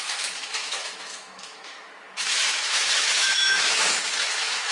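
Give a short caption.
Kitchen tap running into a sink in spells.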